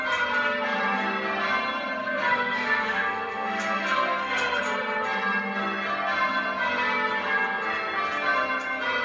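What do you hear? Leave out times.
Cork Cathedral's ring of twelve church bells, old-fashioned sounding, with a 27-0-20 tenor in C, being rung in rounds. The bells strike one after another in the same descending order, row after row.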